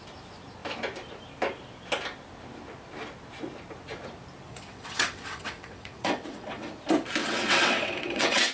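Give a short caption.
Hand work on a push mower: scattered sharp clicks, knocks and scrapes of metal and plastic parts, with a few short runs of a cordless impact driver rattling as bolts are driven home.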